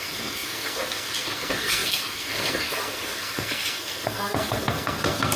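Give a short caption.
A pot of liquid simmering on a gas hob with a wooden spoon stirring in it.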